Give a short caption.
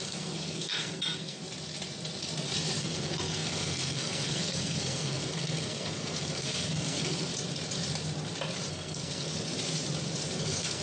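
Diced turkey frying in hot oil in a frying pan.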